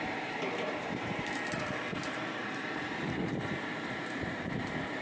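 Small pot forge fire burning hard, with a steady rushing noise and scattered crackles and pops; a few louder, duller crackles come around the middle.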